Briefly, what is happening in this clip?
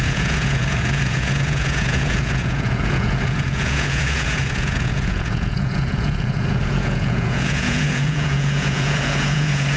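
Wolf Pitts Pro aerobatic biplane's engine and propeller running at high power, heard from a camera mounted on the outside of the plane with heavy wind rush over the microphone.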